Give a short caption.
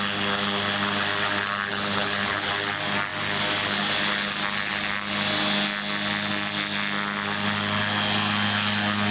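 Propeller engine of a small ultralight amphibian aircraft running steadily while it taxis on grass.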